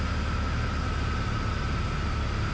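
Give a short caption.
Embraer Tupi's single four-cylinder Lycoming O-360 piston engine and propeller running steadily in cruise descent, heard from inside the cabin as a loud continuous drone.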